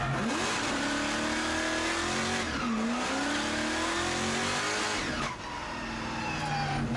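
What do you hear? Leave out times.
LS V8 engine of an LSX-swapped Nissan drift car heard from inside the cabin, revving up and down hard through a drift run, with tyres squealing.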